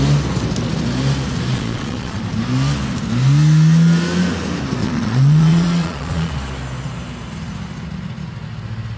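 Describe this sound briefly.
A 49-year-old John Deere snowmobile's two-stroke engine.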